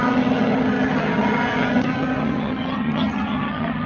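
Lada 21074 engine held at steady high revs while the rear tyres spin in a smoking burnout. About halfway through the sound changes abruptly to a lower, wavering engine note with voices over it.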